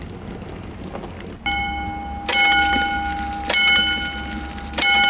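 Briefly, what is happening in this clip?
N-scale Minitrix V 160 model train running along the track with a faint, even rattle of small clicks from the wheels and wagons.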